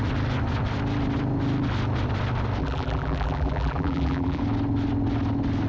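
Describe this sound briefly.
Harley-Davidson Dyna Low Rider's air-cooled V-twin engine running under way.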